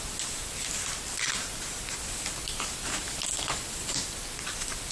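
A scattering of faint light clicks and taps as small wrapped watercolour half pans are lifted out of a cardboard box and set down one by one on a paper pad.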